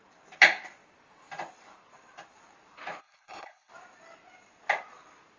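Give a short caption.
Kitchen knife slicing yellow bell pepper on a cutting board: a dozen or so sharp, uneven knocks of the blade hitting the board.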